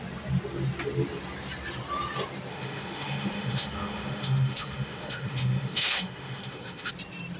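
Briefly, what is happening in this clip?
Scattered light clicks and clinks over a low steady hum.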